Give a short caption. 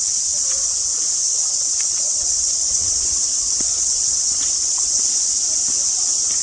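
Steady, high-pitched chorus of cicadas.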